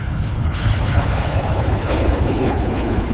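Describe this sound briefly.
Jet airliner flyby.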